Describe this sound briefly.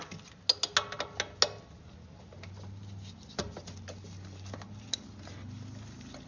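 Metal hand tools clinking as a ratchet and extension are picked up and fitted onto the oil filter's socket adapter.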